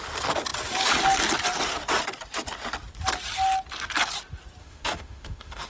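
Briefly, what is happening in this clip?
Gold metal detector giving a dozen or so short beeps at the same mid pitch, irregularly spaced, as its coil passes over targets. Clicks, knocks and a stretch of scraping from the coil and ground are mixed in.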